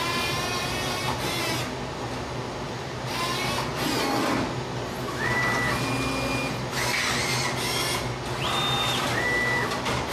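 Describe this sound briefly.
Vending machine prototype's robotic picking mechanism running: its motors whine, stepping up and down in pitch as the gripper moves.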